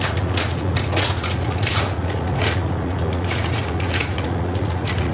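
Water heating in a non-stick frying pan on an electric hob, giving off irregular sharp ticks and crackles, about three or four a second, over a steady low hum as it comes up towards a simmer.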